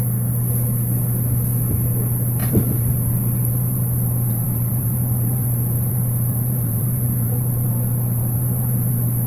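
Steady low hum of room noise, with one faint tap about two and a half seconds in.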